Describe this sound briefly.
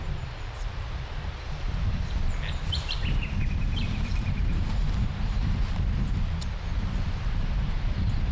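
A few light clicks.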